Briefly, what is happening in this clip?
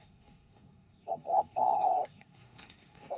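Spotted dove cooing.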